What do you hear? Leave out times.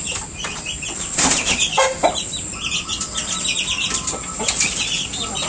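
Bangkok game-fowl roosters crowing.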